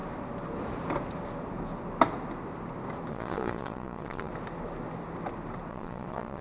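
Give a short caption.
Steady low hum of an underground car park, with a few sharp knocks and clacks from things being moved in and around an open hatchback boot.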